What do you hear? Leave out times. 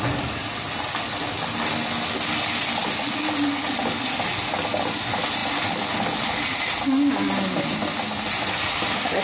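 Onion, green pepper and garlic sizzling in oil in a steel pot while a wooden spoon stirs them.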